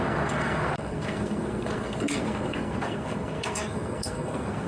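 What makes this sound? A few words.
cordless drill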